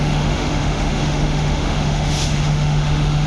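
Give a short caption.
Steady low diesel engine hum from a standing LHB express train idling at the platform.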